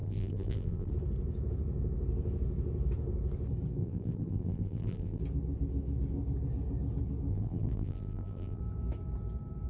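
Passenger train running at speed, heard from inside the carriage: a steady low rumble of wheels on the track. A faint high whine joins about seven and a half seconds in.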